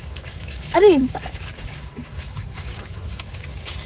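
A short laugh with a falling pitch about a second in. Under it, faint steps of a small horse walking through grass while carrying several riders bareback.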